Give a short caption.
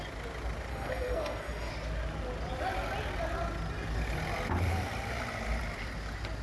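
Street ambience at a busy scene: a steady low rumble of vehicle engines with scattered distant voices.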